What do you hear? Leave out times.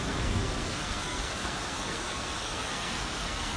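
Muddy floodwater rushing over sandstone rock in a steady, loud rush of water noise.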